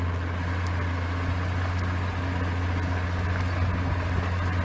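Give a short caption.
David Brown 50 ITD crawler tractor's diesel engine running steadily as it pulls a four-furrow drag plough through the soil. It grows gradually louder as the crawler draws near.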